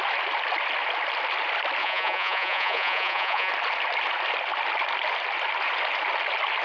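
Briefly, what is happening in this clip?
Shallow stream running fast over rocks, a steady babbling and splashing rush of water.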